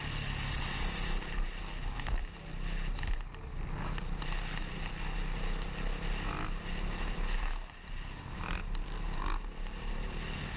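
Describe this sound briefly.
Dirt bike engines running at riding speed, heard from the rider's own bike with other bikes close by. Wind buffets the helmet-camera microphone throughout.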